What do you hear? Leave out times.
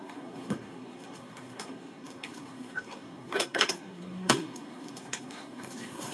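Kitchen work sounds: scattered knocks and clinks of dishes and utensils on the counter.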